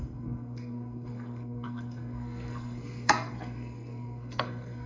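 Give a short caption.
Forks and a spoon clinking and scraping on a serving plate of pasta.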